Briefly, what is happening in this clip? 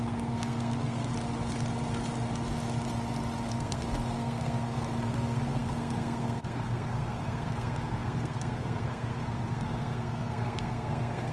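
Salmon pieces sizzling steadily as they fry in a non-stick pan.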